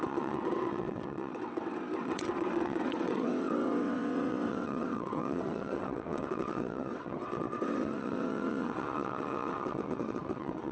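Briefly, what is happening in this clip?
Yamaha YZ250 two-stroke dirt bike engine, heard from on the bike, revving up and down continuously as the throttle is worked on a tight trail. The pitch rises and falls repeatedly.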